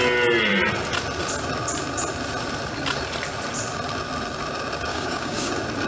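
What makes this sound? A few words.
red deer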